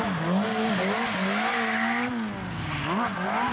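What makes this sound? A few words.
motorcycle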